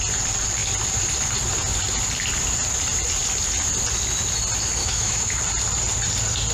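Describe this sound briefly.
Creek water trickling steadily over shallows.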